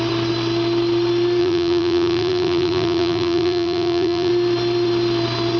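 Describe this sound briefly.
Blendtec Kitchen Mill electric grain mill running loud while grinding wheat into flour: a steady high motor whine over a rushing hiss.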